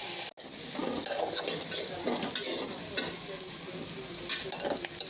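Soaked broken rice sizzling as it fries in oil in an aluminium pot, with a metal spatula stirring and scraping it against the pot. The sound cuts out briefly about half a second in, then carries on.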